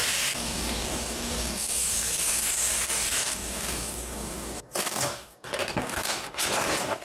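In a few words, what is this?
frying meat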